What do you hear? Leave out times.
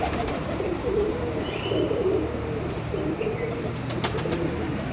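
A group of domestic pigeons cooing continuously, several birds overlapping, with a few scattered short clicks.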